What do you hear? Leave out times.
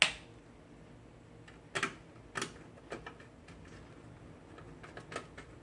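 Irregular light clicks and taps of a small screwdriver, screws and the metal case of a satellite receiver being handled and reassembled, with a few louder knocks in clusters.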